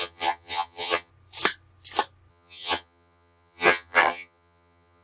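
A deck of tarot cards being shuffled by hand: a run of quick swishes, about four a second at first, slowing to single swishes spaced further apart, then stopping about four and a half seconds in.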